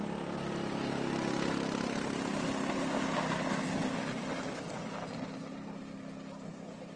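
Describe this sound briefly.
Side-by-side UTV engine running as it drives past towing a boat hull over dirt, with the scraping of the hull sliding across the ground loudest as it passes close.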